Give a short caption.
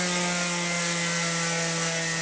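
Electric orbital sander running steadily against the face of a laminated wooden keel knee, a motor hum under a sanding hiss. Its pitch shifts up and back down a little a couple of times. This is a light final sanding to take out the marks left by the planer.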